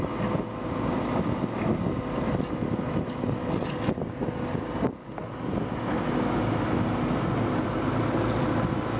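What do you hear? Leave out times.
Diesel engines of a Komatsu backhoe loader and a JCB mini excavator running steadily while they dig and move earth, with occasional sharp clanks.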